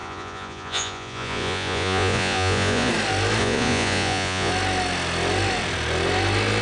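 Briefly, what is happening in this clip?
A scooter that has been reluctant to start is kick-started. A few sharp knocks come first.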